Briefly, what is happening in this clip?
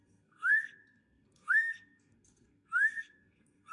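Whistling.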